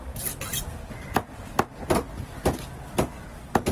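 A heavy curved knife chopping yellowfin tuna flesh into chunks on a wet wooden board. From about a second in it makes sharp chops roughly every half second, about seven in all.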